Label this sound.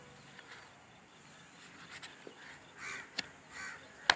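rooster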